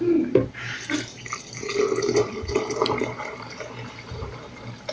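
Water poured in a stream into a Cuisinart blender jar onto rolled oats, splashing as the jar fills, starting about a second in.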